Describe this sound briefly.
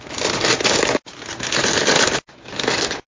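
Foil crisp packets (Walkers) crinkling as they are handled and packed into a plastic snack drawer.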